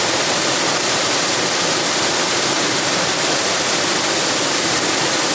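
Waterfall rushing steadily down a rock face and splashing into a pool.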